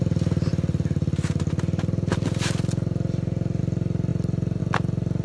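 Yamaha YZ250F dirt bike's single-cylinder four-stroke engine idling steadily, cutting off suddenly near the end, with a few light clicks over it.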